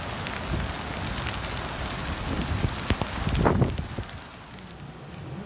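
Heavy rain falling on paving and bare ground: a steady hiss with many sharp drop taps. A gust of wind buffets the microphone about three and a half seconds in, and after it the rain sounds quieter.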